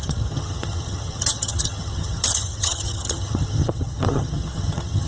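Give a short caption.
Handling noise: scattered light clicks and rubs.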